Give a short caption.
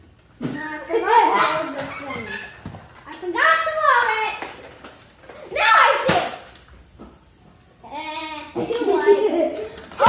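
Children talking, shouting and laughing, with scattered sharp clicks and knocks.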